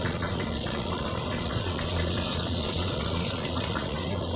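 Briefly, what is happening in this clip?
Hot oil sizzling and crackling steadily as stuffed luchi parcels deep-fry in a karahi, with the hiss swelling louder a few times. A steady low hum runs underneath.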